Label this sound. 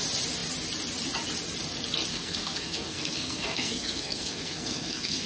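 water tap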